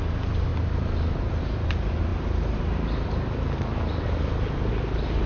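City street traffic: a steady low rumble of vehicles on the road, with a couple of faint short ticks.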